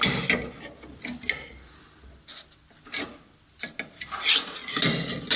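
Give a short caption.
A marker pen drawn along a steel sheet against a sliding square, with gloved hands shifting the sheet and square on a plywood bench.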